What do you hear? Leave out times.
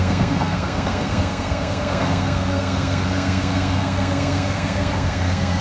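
Caterpillar 320D tracked excavator's diesel engine running steadily while the machine drives on its steel tracks, growing fainter as it moves away, with a couple of sharp metallic clanks.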